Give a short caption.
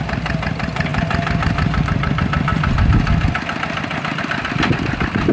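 Two-wheel walking tractor's single-cylinder diesel engine chugging steadily under load as it drags a cage-wheel plough through wet paddy mud, with a rapid, even beat.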